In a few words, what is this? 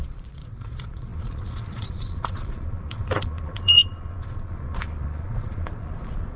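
car door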